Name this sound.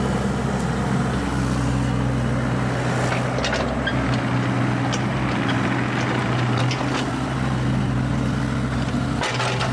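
excavator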